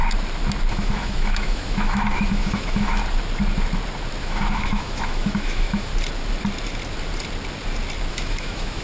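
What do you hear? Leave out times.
A rock climber moving up granite: irregular scuffs and soft knocks of hands and rock shoes on the rock, mixed with the clinking of cams and carabiners on the harness rack.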